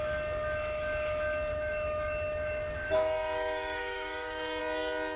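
A steady siren tone of a warning-siren test sounds throughout over a low diesel rumble; a little over two and a half seconds in, a diesel locomotive's multi-chime air horn sounds one long blast over it and cuts off just before the end.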